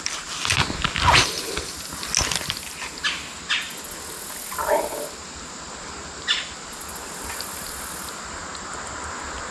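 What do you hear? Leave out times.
Handling noises from a micro fishing rod and reel being cast and worked.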